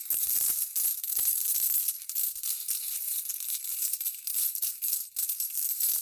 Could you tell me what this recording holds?
coindrop-sample
4 layers of coins being dropped into palms, blended and panned forming a continuous clinking sound. Always fun to see what people get up to though, so post a link here with your work if you want to :)
coins, metal, gold, cash, jackpot, coin, clinking